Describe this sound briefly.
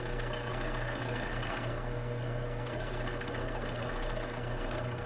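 Milling machine running a 5/8-inch end mill across the face of a cast-iron radiator bottom tank: a steady motor hum with a constant tone over the rapid rattling chatter of the cutter. The cutter is working into a hard spot in the casting.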